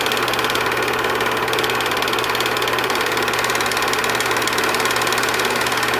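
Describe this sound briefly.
A loud, steady buzz with a low hum and a very fast, even rattle in it, with no change in pitch or level.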